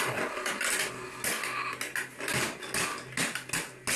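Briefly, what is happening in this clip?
Plastic toy hammer and fingers striking the pop-up moles of a plastic Whac-A-Mole game.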